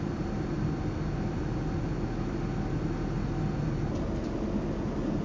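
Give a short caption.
Steady cabin noise inside a Boeing 787-10 airliner.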